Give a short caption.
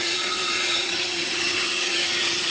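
Table saw ripping a sheet of half-inch plywood, the blade cutting steadily with a constant hum.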